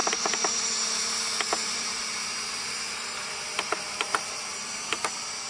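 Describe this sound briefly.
Hubsan H502S Desire mini quadcopter hovering, its four motors and propellers giving a steady high whine. Short beeps come in ones and twos from the transmitter as its trims are pressed.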